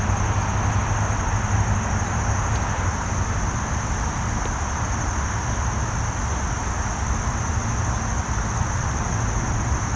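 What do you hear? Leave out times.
Steady rushing noise of flowing creek water, even and unbroken, with a deep rumble underneath.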